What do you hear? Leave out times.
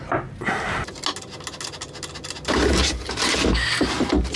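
Metal clinks, knocks and rubbing as aluminium extrusion, angle brackets and screws are handled and fitted to the CNC machine's frame.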